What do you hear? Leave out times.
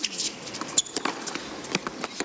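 Tennis rally on a hard court: tennis balls struck by rackets with sharp pops, and sneakers squeaking briefly on the court surface, over a low crowd hum.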